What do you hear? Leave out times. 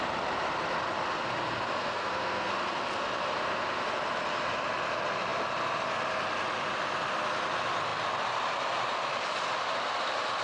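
Scania R500's V8 diesel engine running as the truck drives slowly toward and past, growing steadily louder as it nears.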